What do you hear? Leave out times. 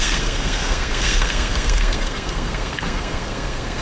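A hooked rainbow trout splashing and thrashing at the surface of a shallow creek as it is reeled in.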